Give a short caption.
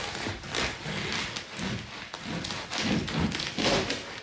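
Serrated bread knife sawing through the crisp crust of a freshly baked baguette on a wooden cutting board.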